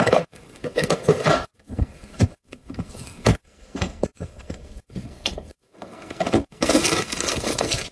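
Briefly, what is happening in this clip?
Plastic packaging and food containers being handled: crinkling and rustling of plastic wrappers, with sharp clicks and knocks as plastic containers, lids and packs are set down and snapped shut.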